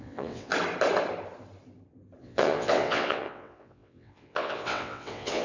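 Small hammer knocking on the edge of a laminate floor plank to drive its joint tight against the neighbouring plank. The knocks come in three quick bursts of several strikes each, about two seconds apart.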